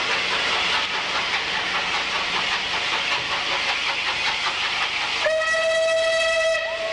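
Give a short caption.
Steam locomotive hissing loudly and steadily as steam escapes.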